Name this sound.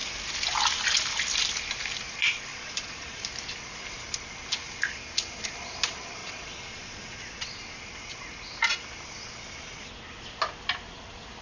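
spoon stirring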